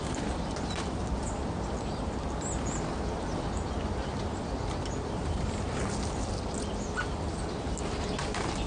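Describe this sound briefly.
Short, sharp bird calls scattered over a steady background hiss.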